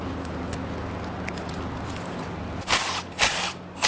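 A cordless power tool running in four short bursts of about a third of a second each, starting about three seconds in, as it works on fasteners on the engine's intake. Beneath it, shop fans keep up a steady low hum.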